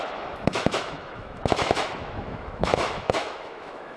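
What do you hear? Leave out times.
AR-style rifle firing dozens of shots in quick strings.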